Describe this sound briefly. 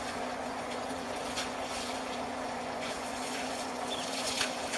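African elephants splashing and sloshing water as they bathe: scattered short splashes over a steady low hum and outdoor background.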